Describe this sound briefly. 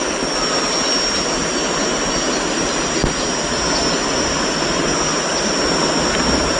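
Riverside ambience.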